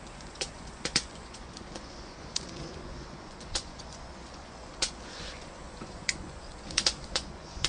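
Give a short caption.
Fire crackling in a mangal barbecue grill: a dozen or so sharp pops at irregular spacing.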